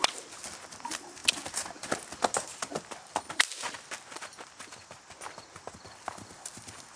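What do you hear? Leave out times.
Horse hooves clip-clopping in an uneven series of sharp knocks.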